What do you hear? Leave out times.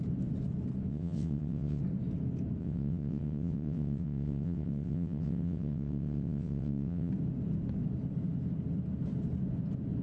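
Steady low rumble in the cabin of an Airbus A350-900 taxiing on the ground, with a few faint clicks.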